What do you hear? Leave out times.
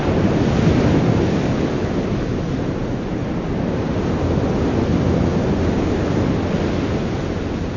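Small waves washing onto a sandy beach.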